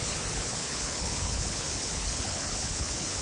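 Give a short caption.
Steady, even rush of a 75 m waterfall and its stream, heard as a constant hiss.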